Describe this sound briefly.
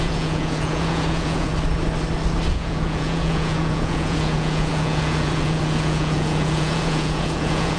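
Diesel engines of Caterpillar D8K crawler dozers working earth, a loud, steady drone at an even pitch.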